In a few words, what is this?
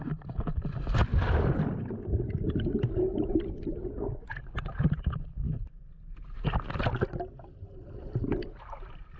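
water splashing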